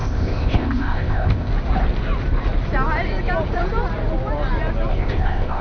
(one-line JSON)
{"title": "Taipei Main Station, Taipei City - in the MRT Station", "date": "2012-11-04 16:32:00", "latitude": "25.05", "longitude": "121.52", "altitude": "12", "timezone": "Asia/Taipei"}